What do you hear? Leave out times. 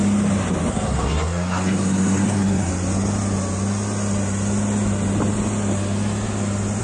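Caterpillar 950 wheel loader's diesel engine running and revving up and down as the machine works.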